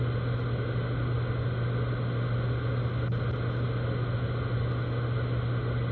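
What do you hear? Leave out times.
Steady hiss of FM radio static with a constant low hum, from a software-defined radio receiver's audio.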